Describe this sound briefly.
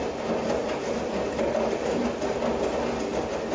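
Girbau commercial front-load washing machine tumbling a load of laundry through soapy water on a hot wash: a steady motor and drum hum with irregular soft knocks as the wet clothes turn.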